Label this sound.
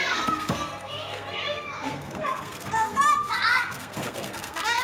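children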